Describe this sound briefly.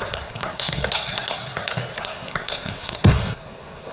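Table tennis rally: the ball clicking off the rackets and the table in quick irregular exchanges.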